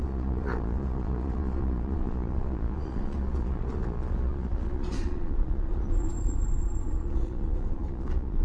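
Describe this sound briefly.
City bus running, heard from inside: a steady low engine rumble with a steady whine over it, and a few scattered clicks and knocks.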